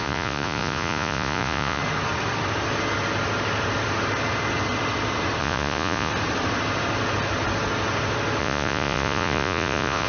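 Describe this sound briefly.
Caterpillar C175 V16 quad-turbo diesel generator engine, just started warm and with no load, running up to speed.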